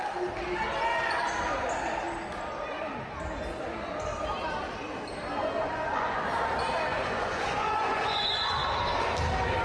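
A volleyball bouncing on the hardwood gym floor amid crowd chatter in a large echoing hall.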